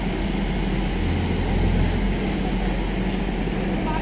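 A large engine running at a steady low hum, with a deeper drone swelling for about a second near the middle.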